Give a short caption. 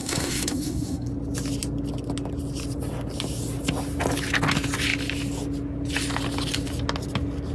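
Kraft paper being handled and folded by hand, sped up to double speed.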